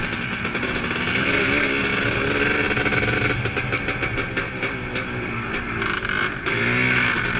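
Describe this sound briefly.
Onboard sound of a vintage 350-class motocross bike's engine revving hard and easing off again and again as it is ridden round a dirt track.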